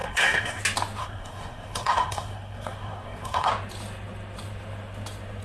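A handful of sharp clinks and taps of utensils against a plate while ghee is added to ground sesame mixture, with soft scratchy rustling of the mixture being worked by hand between them. A low steady hum runs underneath.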